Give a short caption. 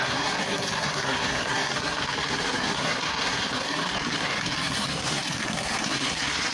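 A formation of nine Pilatus PC-7 single-turboprop trainers flying past with a steady propeller drone.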